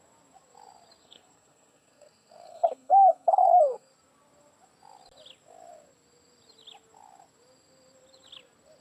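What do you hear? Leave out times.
Spotted dove cooing.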